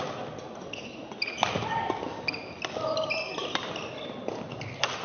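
Badminton rally in a gym: sharp racket hits on the shuttlecock at irregular intervals, with short squeaks of players' shoes on the hardwood court floor.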